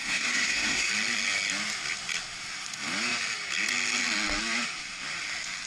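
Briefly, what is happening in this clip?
Motocross bike's engine heard from an onboard camera on the bike, revving up and dropping back over and over as the rider accelerates, shifts and rolls off around the track.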